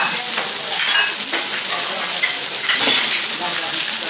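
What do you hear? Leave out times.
Sea bream fillets sizzling on a hot teppanyaki steel griddle, a steady frying hiss, with metal spatulas now and then clicking and scraping on the plate as the fish is turned.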